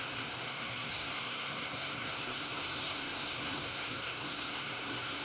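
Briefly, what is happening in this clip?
Steady hiss with a faint machine hum from running dental equipment during diode-laser surgery on the gum, unchanging throughout.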